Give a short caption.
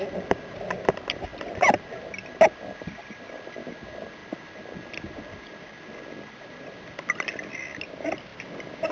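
Underwater sound through a diving camera's housing on a spearfishing dive.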